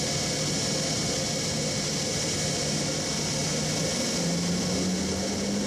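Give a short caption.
DB Class 182 (Siemens Taurus) electric locomotive pulling away slowly.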